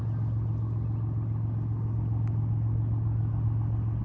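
Charter boat's engine running steadily under way, a low, even drone.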